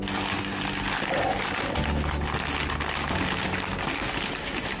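Newspaper wrapping being pulled open and crumpled by hand, a dense crackling rustle of paper that starts a moment in and keeps going.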